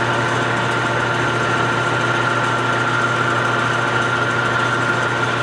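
Metal lathe running steadily at about 320 rpm, with a twist drill fed from the tailstock drilling into hot-rolled steel stock: a continuous machine hum with a steady whine over it.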